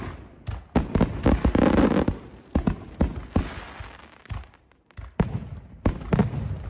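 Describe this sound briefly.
Fireworks display firing: after a nearly quiet start, a dense barrage of sharp bangs and crackling bursts in quick succession.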